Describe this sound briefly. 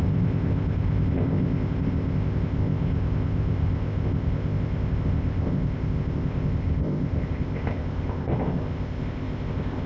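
Electric train running: a steady low rumble with an even hum and a few faint knocks.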